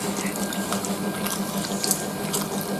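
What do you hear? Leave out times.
Wet, close-up eating sounds: fingers mixing rice and curry on steel plates, with chewing and lip-smacking, heard as a string of small clicks and squelches. A steady low hum runs underneath.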